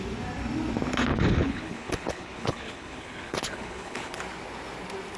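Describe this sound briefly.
Handling sounds of vinyl wrap film being worked and trimmed by hand along car trim: scattered light clicks, taps and rustles.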